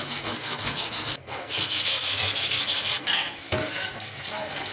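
A steel wool pad scrubbing a steel knife blade in a stainless steel sink: fast rhythmic rubbing strokes broken by short pauses, with wetter sloshing scrubbing near the end.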